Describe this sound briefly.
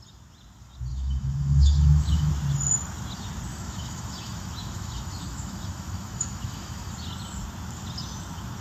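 Small birds chirping and twittering outdoors, short high calls scattered throughout.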